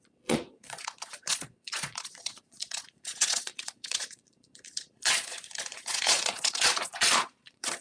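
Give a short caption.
Crinkly wrapper of an Upper Deck Series 2 hockey card pack being torn open and crumpled by hand.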